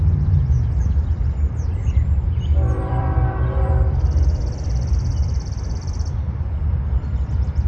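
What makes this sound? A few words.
train horn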